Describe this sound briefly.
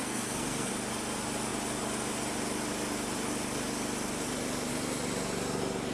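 Woodland Mills HM-126 portable bandsaw mill running under power as its band blade saws along a white oak log: a loud, steady engine drone.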